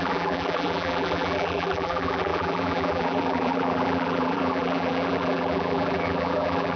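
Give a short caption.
Arctic Cat 700 TRV ATV's single-cylinder engine running steadily as the quad is ridden at low speed.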